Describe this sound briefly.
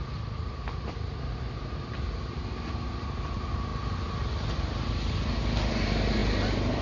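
Outdoor ambience beside a road.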